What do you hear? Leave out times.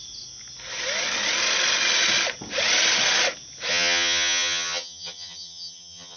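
Cordless drill driving screws into bamboo in several short bursts that spin up and stop.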